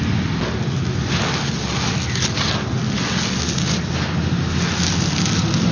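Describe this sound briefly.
Dry sand-cement lumps crumbled and crushed by hand: a gritty crunching with many sharp crackles as pieces break and the powder pours through the fingers.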